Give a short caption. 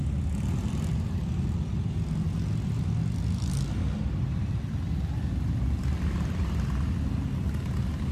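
Motorcycle traffic rumbling past on the street.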